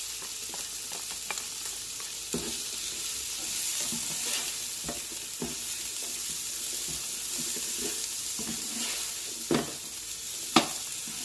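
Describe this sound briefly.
Chopped onion, red and green peppers, bacon and sausage sizzling in olive oil in an electric skillet while being stirred with a silicone spatula: a steady frying hiss.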